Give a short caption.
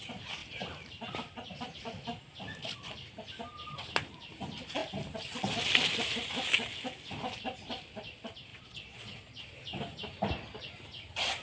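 Chickens clucking, with runs of quick repeated high calls, over footsteps on dry leaves and soil.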